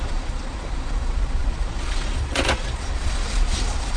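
A brief clatter of kitchenware, two or three quick sharp clicks about two and a half seconds in, over a low steady rumble.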